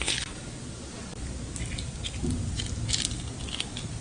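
Soft slime squeezed and worked between the fingers, giving faint sticky squishes and crackles in a few short clusters.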